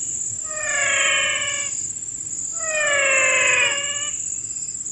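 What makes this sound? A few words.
wild animal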